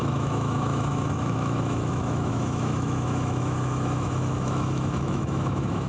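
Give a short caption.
A motorcycle engine running steadily on the move, with wind and road noise.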